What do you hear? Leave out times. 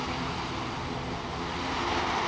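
ATR 72-600 turboprop's twin Pratt & Whitney PW127 engines and propellers running with a steady droning hum.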